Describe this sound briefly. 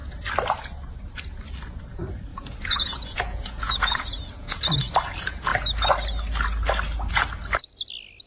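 Water splashing and dripping in a sink as a baby monkey is washed by hand.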